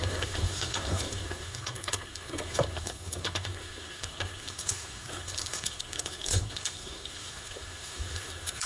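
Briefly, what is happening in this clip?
Gloved hands handling a laptop LCD panel: scattered light taps, clicks and rustles as the panel is settled into the lid and its cable connector is worked at.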